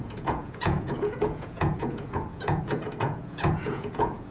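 Hand-operated hydraulic bridge jack being worked: a run of metallic clicks and clunks from its scissor linkage and lock, two or three a second at uneven spacing.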